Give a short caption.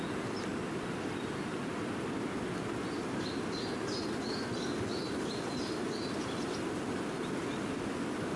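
Steady outdoor background noise over a town seen from high ground.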